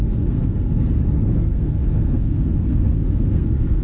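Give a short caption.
Steady, loud cabin rumble of a Boeing 787 Dreamliner climbing after takeoff: engine and airflow noise heard from inside the passenger cabin, with a faint steady tone running above it.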